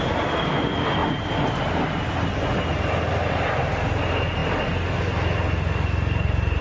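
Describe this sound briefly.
V-22 Osprey tiltrotor flying low: a steady turbine whine that slowly falls in pitch over a rushing rumble.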